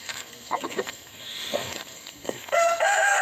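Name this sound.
rooster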